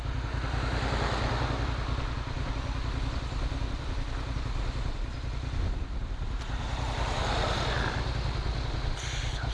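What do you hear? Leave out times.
Motorcycle engine idling while stopped, under a heavy steady rumble of wind buffeting the helmet-mounted microphone. A few louder swells of noise rise and fade along the way.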